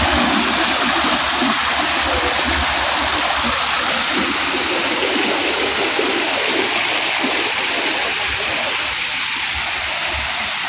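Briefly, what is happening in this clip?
Water falling over a rock garden waterfall and splashing into a pond.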